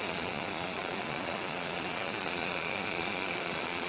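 Jet aircraft running on the airport apron: a steady rushing noise with a constant high whine.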